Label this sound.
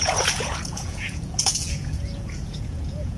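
bird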